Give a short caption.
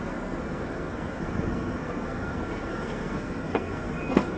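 Cabin noise of an Embraer ERJ145 taxiing after landing: a steady rumble from its rear-mounted turbofans and its wheels rolling over the taxiway.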